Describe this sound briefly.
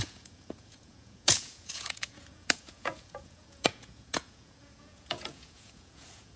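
Machete chopping thin wooden sticks.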